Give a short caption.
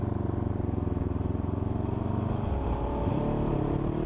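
Honda sport motorcycle's engine accelerating through the gears, its pitch climbing and dropping back several times as it upshifts.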